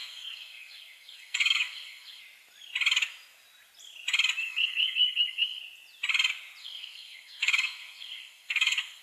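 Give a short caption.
A woodpecker calling over and over.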